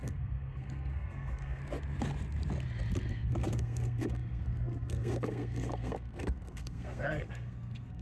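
Knife blade slicing the packing tape along the seam of a cardboard box, a run of short scrapes and clicks, over a steady low hum.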